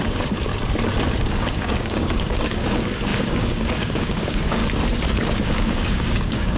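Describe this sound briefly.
Mongoose Ledge X1 full-suspension mountain bike riding over a rocky dirt trail: tyres rolling over stones, with frequent short rattles and knocks from the bike and wind noise on the microphone.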